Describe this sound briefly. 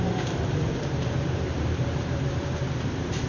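2007 New Flyer D40LF transit bus with its 8.9-litre Cummins ISL diesel, heard from on board while riding. A steady engine drone and a whine that slowly falls in pitch as the bus slows.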